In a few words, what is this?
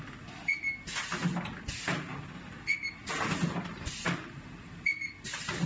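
spot welding machine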